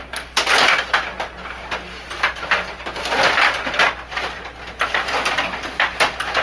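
Stiga table hockey game in play: quick clicks and clatter of the plastic players, rods and puck striking and rattling, busiest about half a second in and again around three and a half seconds in.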